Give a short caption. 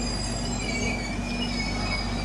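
Train running slowly with a steady low rumble, its wheels squealing on and off in thin high-pitched tones.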